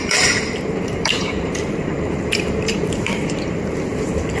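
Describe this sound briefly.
A person chewing and biting into stewed chicken with rice.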